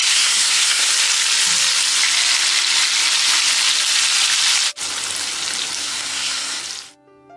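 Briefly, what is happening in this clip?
Masala-coated kingfish steaks and curry leaves shallow-frying in hot oil in a pan.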